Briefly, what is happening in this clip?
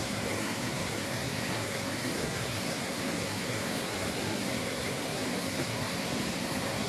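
Waterfall pouring over a rock ledge into a pool, a steady, even rush of falling water.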